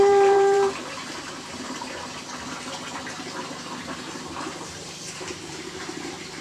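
A voice humming a steady held note, which stops about half a second in. A faint, steady hiss follows for the rest.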